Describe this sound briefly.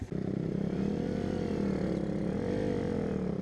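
Motorcycle engine running as the bike is ridden, the revs rising and falling again and again as it accelerates and shifts gear.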